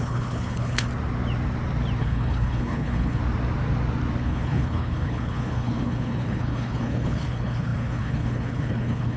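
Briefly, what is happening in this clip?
Lawn mower engine running steadily, a low even drone.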